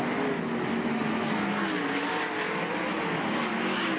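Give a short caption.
Winged sprint cars' V8 engines at racing speed on a dirt oval. The engine pitch rises and falls continuously as they accelerate out of the turns and lift off into them.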